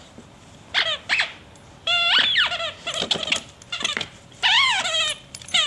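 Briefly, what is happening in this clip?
A squeaky dog toy squeaking over and over as an English Bull Terrier chews it, in quick irregular runs of wavering high-pitched squeaks.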